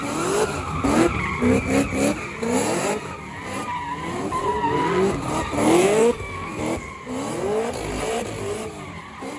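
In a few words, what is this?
car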